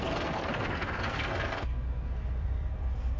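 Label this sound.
anchor chain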